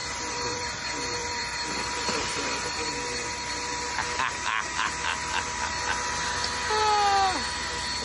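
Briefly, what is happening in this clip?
Vacuum cleaner running steadily with a constant motor whine.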